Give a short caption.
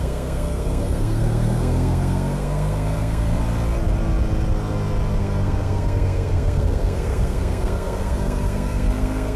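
Harley-Davidson Pan America's liquid-cooled Revolution Max 1250 V-twin, on its stock exhaust, under way with steady wind noise.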